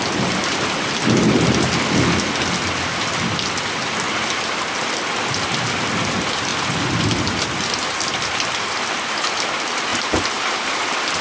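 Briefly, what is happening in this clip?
Heavy thunderstorm rain pouring steadily.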